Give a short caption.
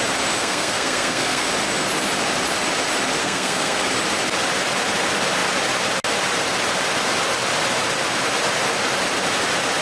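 Steady rushing noise of running water and machinery on a fish-processing line, with water spraying over fish in a stainless steel trough.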